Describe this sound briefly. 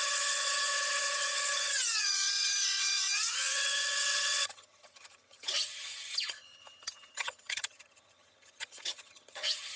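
Workshop power tools.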